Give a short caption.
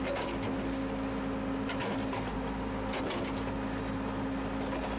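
Case 580L backhoe's turbocharged four-cylinder Cummins diesel running steadily at working throttle, with hydraulic whine, while the backhoe bucket digs mud.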